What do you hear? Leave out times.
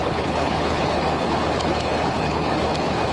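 Comfort Aire 15,100 BTU window air conditioner running with its GMCC compressor, a steady hum under a loud rush of fan air, sounding really nice: running smoothly and cooling.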